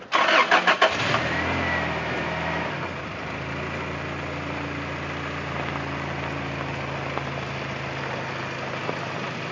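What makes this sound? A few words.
pickup truck engine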